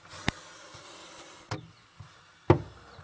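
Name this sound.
snake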